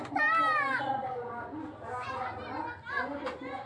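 Children's voices calling out and chattering, with one loud high-pitched child's cry that falls in pitch about half a second in.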